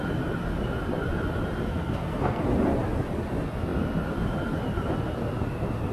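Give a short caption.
Motorcycle ridden along a road: a steady rumble of engine and road noise with a faint steady whine.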